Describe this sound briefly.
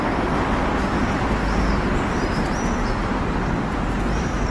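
Steady road-traffic noise.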